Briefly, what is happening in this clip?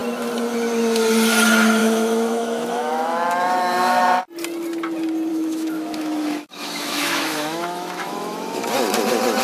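Motorcycle engines revving, their pitch rising and falling in long swells, broken into several pieces by abrupt edits.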